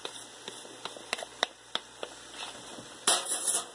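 Light, irregular taps and knocks of a wooden spoon scraping pasta sauce out of a plastic measuring cup into a cooking pot, with a short hiss near the end.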